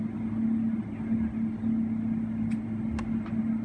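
Boeing 777-300ER's GE90 engines at taxi idle, heard inside the cabin: a steady hum with a low drone. A few light clicks about three seconds in.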